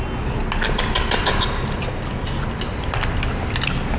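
People eating cooked freshwater snails (tharoi) out of their shells: a quick run of sharp sucking clicks about a second in, then a few more scattered clicks.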